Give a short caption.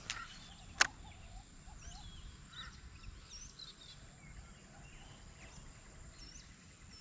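Birds calling around the river, many short chirping calls scattered throughout.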